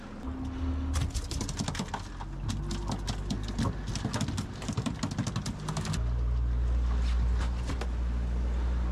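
Motorboat engine running, with a burst of rapid, irregular knocks and clatter over it through the first half. About six seconds in, the sound changes abruptly to a louder, steady low engine drone with no knocking.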